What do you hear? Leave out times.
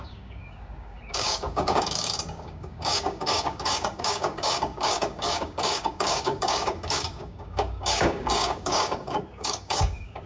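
Hand ratchet wrench clicking in runs with short pauses between, as the transmission bolts are undone from under the car.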